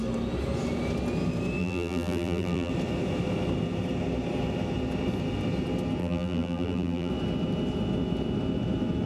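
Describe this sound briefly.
Cabin sound of a CRJ regional jet's rear-mounted GE CF34 turbofans spooling up to takeoff thrust.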